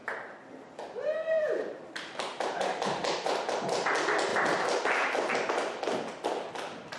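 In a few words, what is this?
clapping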